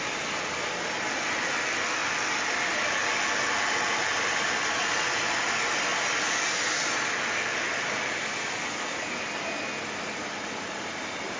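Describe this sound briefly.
Bottle filling and capping line running.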